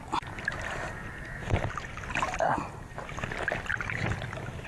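Lake water sloshing and splashing around a mesh fishing net being handled at the surface, with scattered small clicks and one sharp knock a little under two seconds in.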